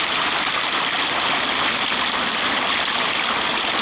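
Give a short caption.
Swollen floodwater in a canal rushing past the bank in a steady, even wash.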